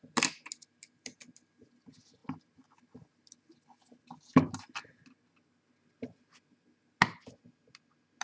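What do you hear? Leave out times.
Irregular clicks, taps and light knocks of small parts being handled: a clear plastic box and the metal case of a laptop hard drive being turned and set down, over a faint steady low hum.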